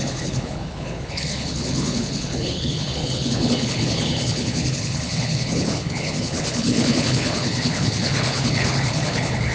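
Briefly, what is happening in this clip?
Coloured pencil shading on drawing paper.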